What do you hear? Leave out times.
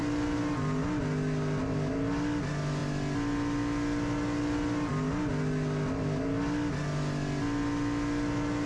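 A 1964 Chevelle drag car's engine heard from inside the cabin: a low, steady rumble while staged.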